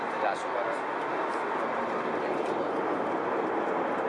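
Steady jet airliner cabin noise in cruise flight: the engines and the airflow make an even, continuous rush, with faint voices mixed in.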